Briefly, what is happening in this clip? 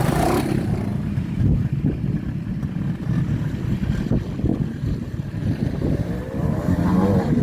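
Classic trials motorcycle engines running at low speed with irregular throttle blips.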